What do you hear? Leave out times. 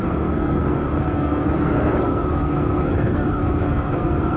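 Rusi Classic 250 motorcycle running steadily at cruising speed, heard from on board with low road and wind rumble. A steady, slightly wavering whining tone rides above the engine.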